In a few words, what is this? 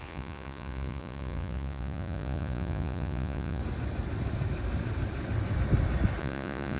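diesel engine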